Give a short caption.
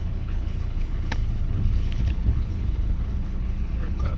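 A vehicle's engine idling while stopped, heard from inside its cab as a steady low rumble, with faint voices in the background.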